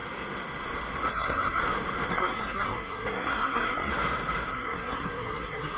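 Honda CBF 125 motorcycle on the move, its single-cylinder engine running under steady wind and road noise. It grows louder about half a second in, then eases slightly near the end.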